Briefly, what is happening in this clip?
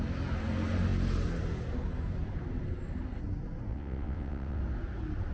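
Street traffic.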